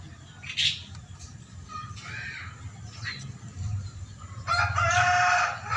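A rooster crowing near the end, one long call with a shorter tail; a few brief, fainter calls come before it.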